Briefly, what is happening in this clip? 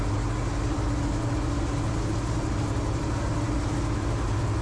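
Bizon combine harvester running steadily under load while harvesting, its engine and threshing machinery making a continuous loud drone.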